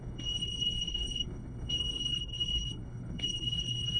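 Arcom Navigator Plus leakage meter beeping three times, each beep a steady high tone of about a second with short gaps between. It is the yellow buffer alert: the meter has stored 30 minutes of leakage data while its Wi-Fi or server connection is down.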